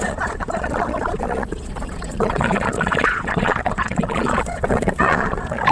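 Masking tape being peeled off the edges of watercolour paper: an irregular ripping, rustling noise that gets louder a couple of seconds in.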